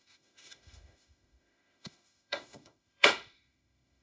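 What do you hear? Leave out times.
Trading cards and a plastic card-pack wrapper being handled: scattered quiet rustles, taps and clicks.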